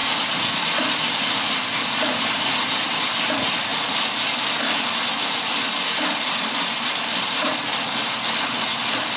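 Moving-model mechanism of an antique coin-op arcade machine running: a steady whir from its small electric motor and gearing, with a light click every second or so from its cam or bell linkage. The whir starts up suddenly at the very beginning.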